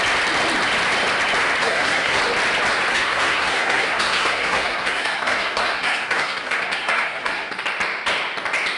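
Audience applauding, steady at first, then thinning into scattered separate claps over the last few seconds.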